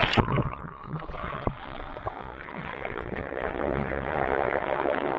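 Sea swell surging and sloshing against rocks as a swimmer hauls himself out of the water, with a couple of loud splashes near the start, then a steady wash of water.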